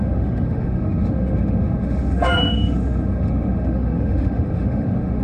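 A single short metallic clang with a ringing tone about two and a half seconds in, over a steady low rumble inside a car.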